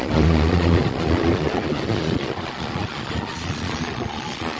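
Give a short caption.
City feeder bus heard from inside as it drives along: the engine is running and there is steady road noise, with the low engine note coming and going.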